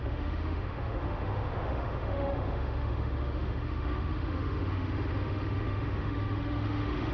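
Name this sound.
motorcycle engine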